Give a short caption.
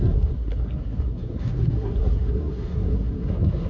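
4WD vehicle's engine running steadily in low gear as it climbs a steep, shaly track, with scattered knocks and jolts as the vehicle rolls over loose rock.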